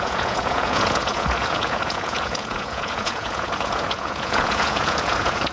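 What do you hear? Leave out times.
Thick spicy red braising sauce with pork backbone bubbling hard in a wide pan, a dense steady popping and spattering.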